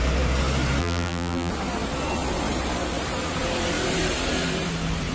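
Steady low background hum and hiss, with no distinct event standing out.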